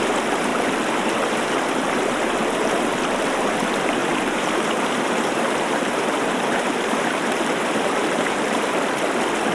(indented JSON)
{
  "title": "Utena, Lithuania, at small dam",
  "date": "2021-12-06 16:50:00",
  "description": "Little river flowing through the park. Small natural dam. -10 degrees of Celsius - first colder day in this year. I just stand here and listen...Sennheiser Ambeo headset.",
  "latitude": "55.51",
  "longitude": "25.59",
  "altitude": "105",
  "timezone": "Europe/Vilnius"
}